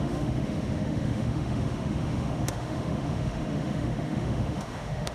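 Blower running steadily, a rush of air over a low motor hum, as it blows dust out of a refrigerator's condenser coil; a few faint ticks sound through it.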